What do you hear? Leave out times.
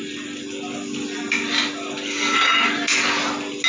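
Metal spoon stirring and scraping a thick gravy in a black kadai.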